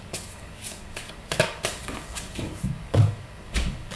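Oracle cards being shuffled by hand: scattered soft card clicks and slides, with a few dull thumps a little after three seconds in.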